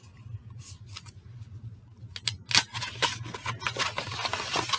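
Paper scroll being unrolled by hand: crinkling and rustling with small sharp crackles, sparse at first and busier from about halfway in.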